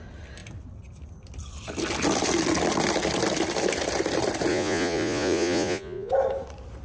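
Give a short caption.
Water from a garden hose jetting into a plastic bucket.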